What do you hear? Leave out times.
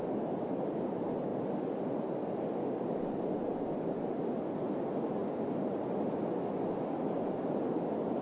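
Steady, low rushing wind with no gusts or breaks, with a few very faint high chirps now and then.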